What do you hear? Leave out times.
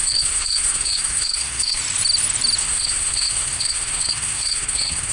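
Night insect chorus of crickets.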